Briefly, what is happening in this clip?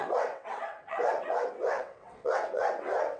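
Dogs barking.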